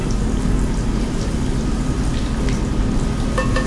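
Cornstarch-coated chicken pieces frying in hot cooking oil in a stainless steel pan: a steady sizzle with fine crackling as the batch goes into the oil.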